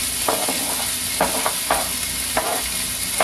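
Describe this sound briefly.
Diced boiled potatoes with onion and carrot sizzling in oil in a nonstick frying pan, with a steady high hiss. A wooden spatula knocks and scrapes against the pan over and over as they are stirred.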